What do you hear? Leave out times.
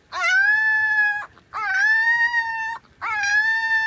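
Beagle puppy howling.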